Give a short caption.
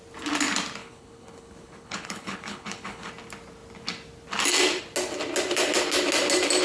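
Metal cocktail shaker tin and strainers rattling during double-straining.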